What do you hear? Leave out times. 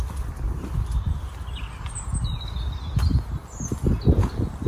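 Footsteps and rustling as someone pushes through dry undergrowth.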